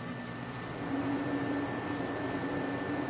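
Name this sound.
machine noise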